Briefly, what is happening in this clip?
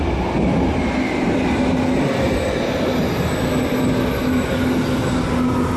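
Berlin U-Bahn train pulling into an underground station and braking as it comes alongside the platform.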